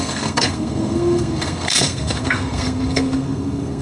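Empty aluminum soda can being turned against a Sharpie tip and set down on a plywood bench: a few light knocks and clicks, the sharpest about two seconds in.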